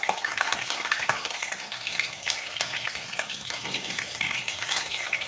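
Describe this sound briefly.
Curry leaves, chopped ginger and green chilli sizzling in hot oil and ghee in a metal kadai, a steady crackle full of small pops.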